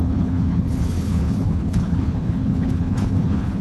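Steady low hum and rumble of background noise in the room, unchanging throughout, with a couple of faint clicks.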